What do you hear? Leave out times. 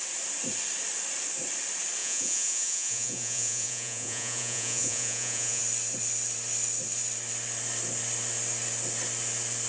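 Sandblasting cabinet gun blasting abrasive against a rusty pressed-steel toy truck part, a steady high hiss.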